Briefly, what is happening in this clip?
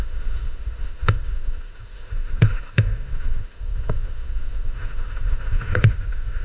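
Snowboard riding through snow, heard from a helmet-mounted camera: a steady low rumble of wind on the microphone and a hiss from the board on the snow, broken by about a dozen sharp, irregular knocks.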